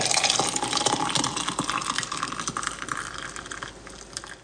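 Hot green tea (kahwa) poured from a saucepan through a fine mesh strainer into a glass mug: liquid splashing and trickling, strongest at first and tapering off as the pour ends.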